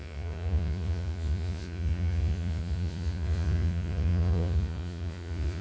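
Empty coal gondola cars of a freight train rolling past close by, a steady low rumble of steel wheels on the rails.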